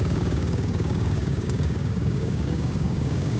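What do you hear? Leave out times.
Engines of several motocross bikes running together, a loud, steady drone.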